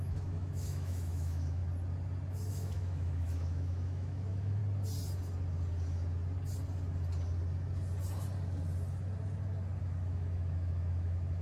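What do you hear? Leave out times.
Komatsu PC3000 mining excavator running under load as it digs and swings, heard from inside its cab: a steady low drone.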